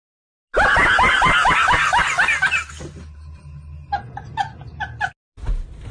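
Caracal giving a rapid run of short, repeated cries, about seven or eight a second for roughly two seconds, after a second of silence. A few short clicks follow.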